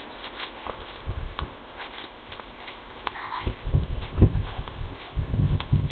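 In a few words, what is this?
tennis ball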